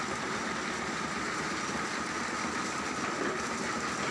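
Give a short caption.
Plastic grinding and washing machinery running steadily: a machine-driven washing line with rotating shafts in the tanks and a chain conveyor. It makes a continuous hum with a steady whine above it.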